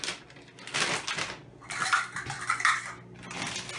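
Plastic bag of almond flour crinkling and rustling as a plastic measuring cup scoops from it, with sharp clinks and knocks against kitchenware, loudest about two and three seconds in. A faint low steady hum runs underneath.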